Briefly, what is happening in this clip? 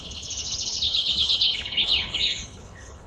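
Birds calling.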